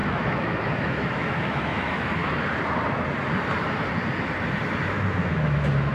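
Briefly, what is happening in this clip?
A stationary ChS7 electric locomotive humming steadily at a standstill.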